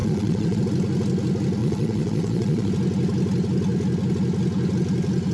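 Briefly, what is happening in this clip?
A junkyard 5.3-litre LS V8 (Vortec 5300), swapped into a G-body Cutlass, idling steadily.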